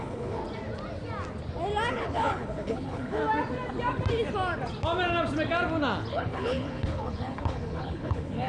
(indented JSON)
{
  "title": "Ικονίου, Λυκούργου Θρακός και, Ξάνθη, Ελλάδα - Park Megas Alexandros/ Πάρκο Μέγας Αλέξανδρος- 12:30",
  "date": "2020-05-12 12:30:00",
  "description": "Kids playing, people talking distant.",
  "latitude": "41.14",
  "longitude": "24.89",
  "altitude": "72",
  "timezone": "Europe/Athens"
}